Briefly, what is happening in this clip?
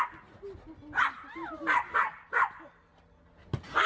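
Small Pomeranian-type dog barking and yapping in short bursts, among children's laughter and squeals.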